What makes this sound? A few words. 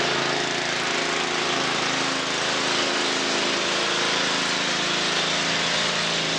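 engine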